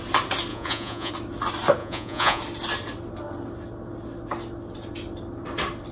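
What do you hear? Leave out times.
Kitchen handling noises.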